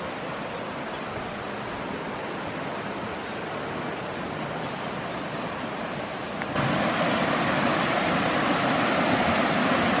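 Creek water rushing over rocks, a steady rush that suddenly gets louder about seven seconds in.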